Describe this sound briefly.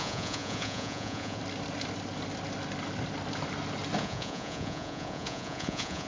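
Vacuum tanker truck's diesel engine running steadily while its hydraulics tip the tank up to empty sand and sludge out of the open rear door, with a few sharp knocks.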